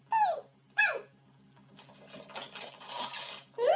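Two short, falling, squeaky cries in the first second and a half. Then about a second and a half of noisy slurping as a drink is sucked up through two plastic straws.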